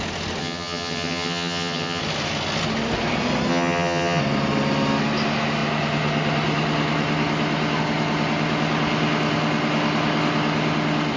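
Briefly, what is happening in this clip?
Tow truck's engine and winch running steadily under load as it hauls a pickup truck up out of the river, the drone shifting in pitch a few times.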